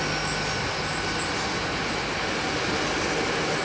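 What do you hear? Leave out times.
Diesel trains running at the platform.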